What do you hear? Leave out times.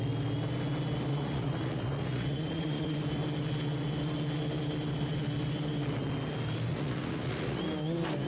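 Quadcopter's electric motors and propellers running with a steady buzz, heard from the copter's own camera.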